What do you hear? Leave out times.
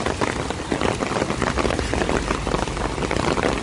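Steady rain falling on a wet street, with a dense, close patter of drops striking an umbrella overhead.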